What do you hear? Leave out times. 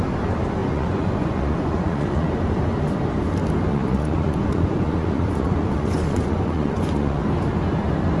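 Steady jet airliner cabin noise in flight: the even rumble of engines and airflow inside a Boeing 777-200LR.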